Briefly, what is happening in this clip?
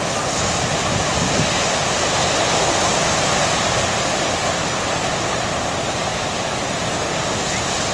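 Ocean surf breaking and washing: a steady, continuous rush of water noise with no distinct single impacts.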